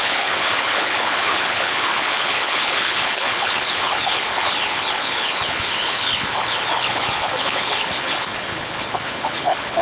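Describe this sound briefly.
Outdoor farmyard background: chickens clucking and a small bird twittering in quick high chirps.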